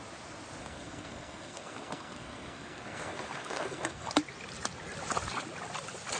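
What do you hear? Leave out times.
Six-week-old Small Munsterlander puppies paddling and splashing in shallow water at the bank, over a steady background hiss.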